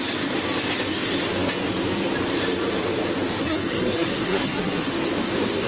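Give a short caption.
CSX coal hopper cars rolling past close by on curved track: a steady rumble and rattle of steel wheels on rail, with faint high wheel squeal coming and going.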